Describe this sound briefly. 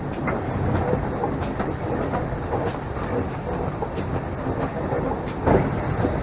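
GWR King class steam locomotive 6023 'King Edward II' running along the line, heard from the cab side.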